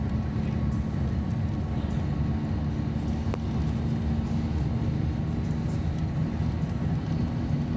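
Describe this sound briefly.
Intercity bus cruising at highway speed, heard from inside the passenger cabin: a steady low rumble of engine drone and road noise with a constant hum.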